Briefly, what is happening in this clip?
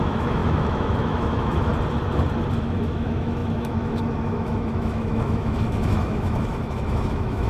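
Rear-mounted Leyland diesel engine of an Atlantean double-decker bus running under way, heard from the back seat above it, with road and body noise.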